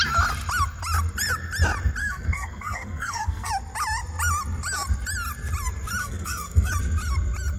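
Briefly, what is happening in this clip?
Puppy screaming: a near-continuous run of short, high, wavering cries, over a steady low rumble.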